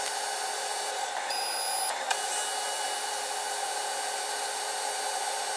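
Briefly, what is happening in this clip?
CNC-converted PM-25MV benchtop mill cutting aluminium with an end mill: a steady spindle and cutting whine over several fixed motor tones.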